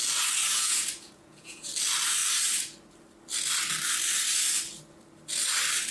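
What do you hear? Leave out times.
A thin blade slicing through a block of dry green floral foam, one cut after another, about fifteen cuts in all.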